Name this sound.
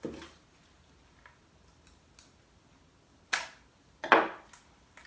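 lampshade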